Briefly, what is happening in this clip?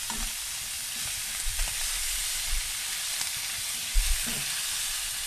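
Bone-in pork chops sizzling in olive oil in a hot cast-iron skillet as they are turned over with metal tongs.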